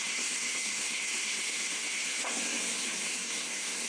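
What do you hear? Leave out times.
24-inch vertical band saw ripping a wooden beam lengthwise: a loud, steady, bright hiss of the blade cutting through the timber.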